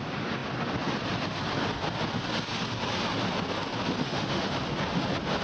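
Rushing, churning water of a sailing catamaran's wake behind the hulls at about 13 knots, with strong wind buffeting the microphone. The noise is steady and dense and grows louder about half a second in.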